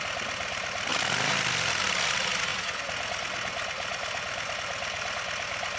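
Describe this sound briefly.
Harley-Davidson Breakout 117's 1,923 cc Milwaukee-Eight 117 V-twin, heard through its twin mufflers, starting up and settling into a steady idle.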